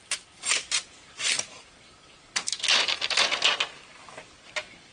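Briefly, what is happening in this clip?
Irregular knocks, clinks and short scrapes of hands working with utensils and dishes, with some water sounds in between.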